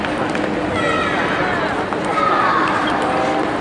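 Voices calling out in a large, echoing table tennis hall over a steady hum, with a few faint clicks of table tennis balls.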